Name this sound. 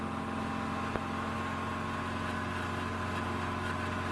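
car engine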